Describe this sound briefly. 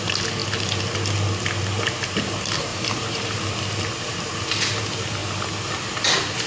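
Shrimp and vegetable broth heating toward the boil in a pan, a faint steady hiss under scattered light clicks and scrapes of a slotted wooden spatula stirring the vegetables.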